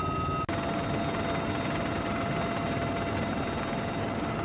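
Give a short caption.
Helicopter running steadily in flight, a dense drone of engine and rotor noise with a steady turbine whine.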